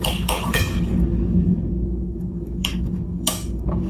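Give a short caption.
Knife and fork cutting through fried chicken breading on a plate: faint scraping and a few short clicks of the steel cutlery against the plate.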